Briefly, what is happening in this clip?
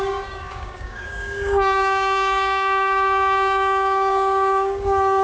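Indian Railways locomotive horn.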